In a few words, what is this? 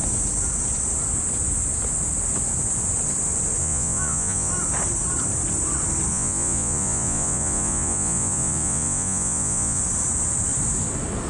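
cicada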